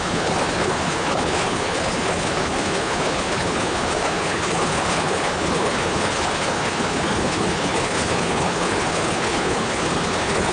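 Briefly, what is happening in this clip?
Waterfall and shallow river rapids rushing, a steady, unbroken rush of water.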